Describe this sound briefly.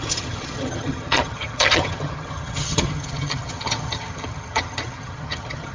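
Scattered light metallic clicks and taps of hand tools and mounting nuts being worked onto a steering column.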